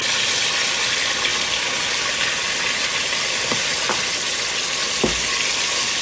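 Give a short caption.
Chicken wings deep-frying in a pot of hot oil, a steady sizzle.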